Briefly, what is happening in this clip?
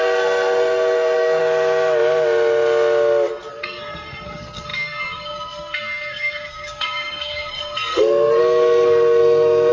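Southern Railway 4501 steam locomotive sounding its steam whistle in two long, loud blasts.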